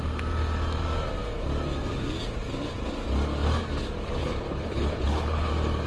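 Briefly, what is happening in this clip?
ATV (quad bike) engine running under way at speed, heard from on board, its note wavering slightly with the throttle.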